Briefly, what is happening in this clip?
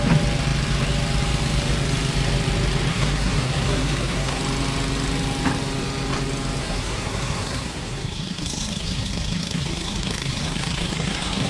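A 7¼-inch gauge Scamp miniature locomotive running steadily along the track with its passenger cars.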